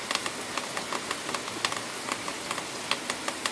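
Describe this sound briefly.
Very heavy rain falling, a dense steady hiss made of many fine pattering drop clicks.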